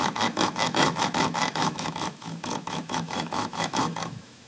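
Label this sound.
hacksaw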